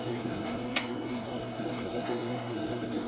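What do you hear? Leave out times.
Motorized treadmill running with a steady hum while a German shepherd trots on the belt, its paws striking the deck in a quick, even rhythm. A few louder knocks stand out.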